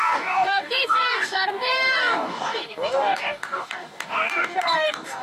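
Several voices shouting and yelling over the play. From about three to five seconds in comes a quick run of sharp clacks: lacrosse sticks striking each other and the ball.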